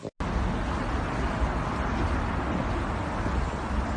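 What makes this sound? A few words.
traffic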